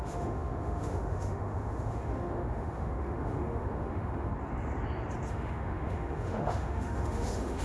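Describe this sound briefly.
Footsteps crunching through dry leaf litter and twigs, with steady wind rumble on the microphone.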